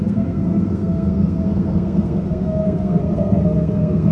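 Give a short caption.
A passenger train running along the tracks, heard from inside the carriage: a steady low rumble with a faint whine that wavers slightly in pitch.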